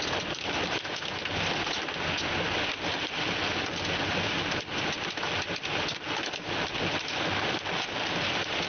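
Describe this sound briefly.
Heavy rain and hail hitting a moving car: a loud, steady hiss of rain on the roof and windshield, with many sharp ticks of hailstones striking the body and glass.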